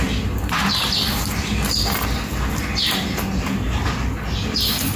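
A baby macaque giving several short, high-pitched squeaks, a second or two apart.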